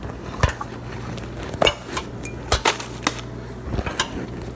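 Several sharp knocks and clinks of kitchenware being handled on a kitchen counter, the loudest a little under two seconds in.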